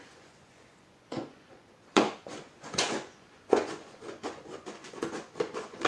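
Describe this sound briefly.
Scissors snipping through the plastic of a 2-litre milk bottle, a series of short crackly cuts.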